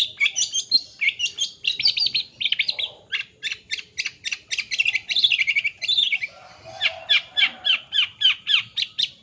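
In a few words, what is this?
shrike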